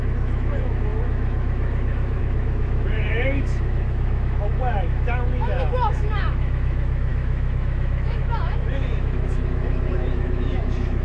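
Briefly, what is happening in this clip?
A narrowboat's diesel engine idling with a steady low throb.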